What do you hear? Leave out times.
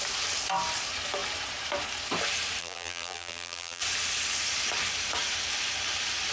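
Pork and smoked sausage sizzling as they brown in hot oil in a pot, stirred with a utensil that knocks against the pot now and then.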